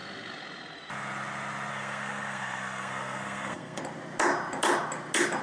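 A Mack dump truck's diesel engine running steadily as it tips its load, then four ringing hammer blows on a steel I-beam frame, about half a second apart, starting in the last second and a half.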